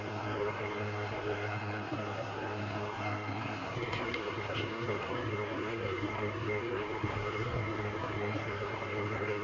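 A steady low machine hum with faint high whining tones over it, and a couple of soft low thumps in the second half.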